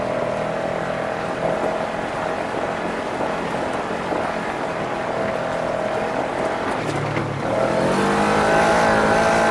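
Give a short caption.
Off-road vehicle's engine running as it drives along a dirt and cinder track, with road and wind noise.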